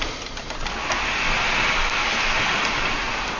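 Rustling, handling noise: a few small knocks, then a steady hiss that swells about half a second in and holds.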